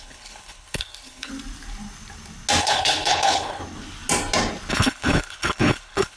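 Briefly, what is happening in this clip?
Metal spatula clinking and scraping against a metal karahi while thick grated-carrot halwa (gajar ka halwa) is stirred, with a faint sizzle from the hot ghee.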